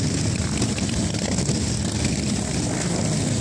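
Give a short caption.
A long procession of cruiser motorcycles riding past in a continuous, loud, overlapping engine rumble, with brief louder spikes scattered throughout.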